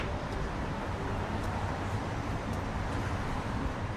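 Steady city street traffic noise from passing cars, with a few faint ticks.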